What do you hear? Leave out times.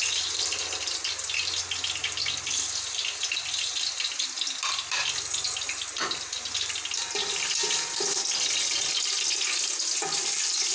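Whole spices (cumin seeds, black peppercorns, cloves, bay leaves, cinnamon) sizzling and crackling in hot oil in a pot, with a few sharp clicks as they are stirred.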